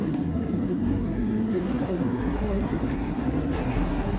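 Can-Am Renegade XMR 1000R's V-twin engine accelerating hard on pavement: the note wavers, climbs about two seconds in, then holds steady at high revs, with wind rumble on the microphone.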